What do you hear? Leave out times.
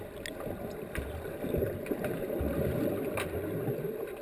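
Muffled underwater sound from a camera under water among swimmers in a pool: low rushing water and bubbling.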